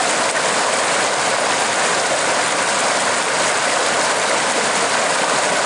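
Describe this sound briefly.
Shallow rocky mountain stream running over boulders in small white-water cascades: a steady, even rush of water, bright and hissy with little low rumble.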